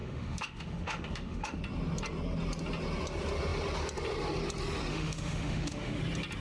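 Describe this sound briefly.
Hex key clicking and scraping against a bolt head on a motorcycle's aluminium valve cover as the bolt is turned and tightened. Many short, irregular clicks, over a steady low engine rumble.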